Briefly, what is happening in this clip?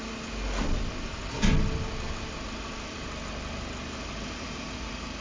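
Hydraulic power unit of a stationary waste compactor running with a steady hum. A few sharp knocks and thumps sound over it.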